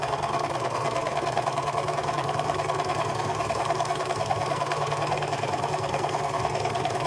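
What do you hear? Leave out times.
Electric household sewing machine running steadily at speed, its needle stitching a long seam through net curtain fabric with a fast, even clatter.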